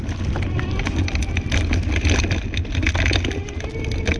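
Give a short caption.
Scooter riding over a bumpy dirt woodland trail.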